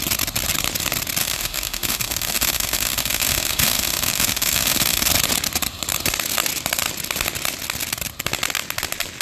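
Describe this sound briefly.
Ground fountain fireworks spraying sparks.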